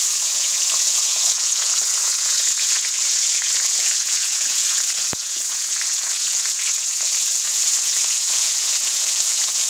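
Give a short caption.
Carp head, rubbed with salt and turmeric, frying in hot soybean oil in an aluminium karahi: a loud, steady sizzle.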